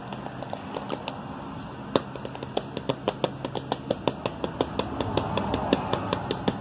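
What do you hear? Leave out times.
Fingernails tapping and scratching on a small sauce bottle.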